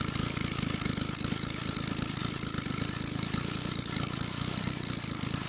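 Scratch-built miniature multi-cylinder overhead-valve spark-ignition model engine running steadily, a fast, even stream of firing pulses.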